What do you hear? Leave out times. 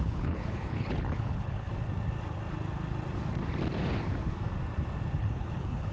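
Riding on a motorbike: steady wind rush on the microphone over the bike's engine and road noise.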